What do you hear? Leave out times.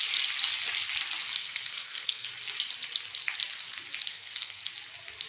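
Onion, green chilli and dried red chilli frying in coconut oil in a black iron kadai. First come scattered sharp crackles.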